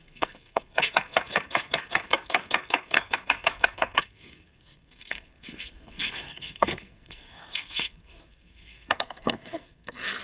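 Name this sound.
knife chopping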